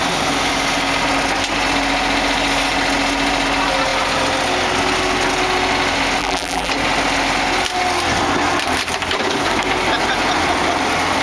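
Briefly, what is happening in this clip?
Skid-steer loader engine running steadily as its hydraulic tree-puller attachment pushes into a small tree.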